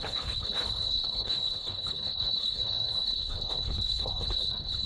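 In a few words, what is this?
insects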